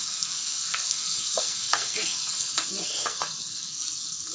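Stir-fried broccoli and cauliflower sizzling in a nonstick frying pan, with a wooden spatula scraping and knocking against the pan several times.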